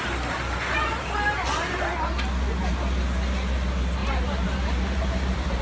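Indistinct voices and background chatter over a steady low rumble that grows stronger about two and a half seconds in.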